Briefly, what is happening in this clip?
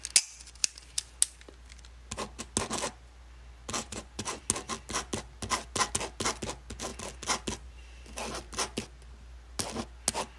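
Ballpoint pen writing on paper: quick scratching strokes and taps in bursts.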